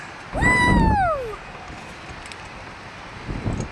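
A rider's high-pitched "Woo!" shout, its pitch sliding steadily down over about a second, over low wind rumble on the microphone. A short gust of wind rumble comes near the end.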